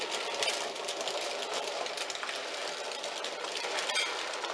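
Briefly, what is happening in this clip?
N gauge model trains running on the layout's track: a steady whirring rattle of small wheels and motor, with fine rapid clicking throughout.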